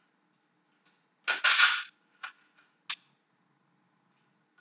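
Small metal hardware, washers, nuts and bolts, being handled. There is a quick clinking rattle about one and a half seconds in, with a few single clicks before and after it.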